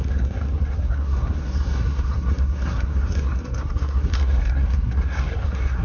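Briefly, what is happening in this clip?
A small hatchback car being driven, heard from inside the cabin: a steady low rumble of engine and road noise.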